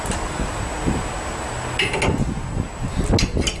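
Metal clinks and knocks of a SuperSprings helper spring's steel shackles and hardware being handled and set onto a truck's leaf spring: a sharp clank about two seconds in, a louder one about three and a half seconds in, and lighter taps between and after.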